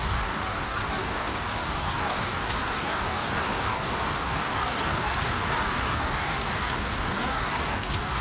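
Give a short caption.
Rain falling steadily.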